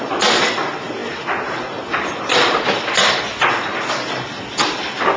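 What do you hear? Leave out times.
Chess pieces clicking down on a board and a chess clock's buttons being hit, a quick irregular run of sharp knocks, often in close pairs.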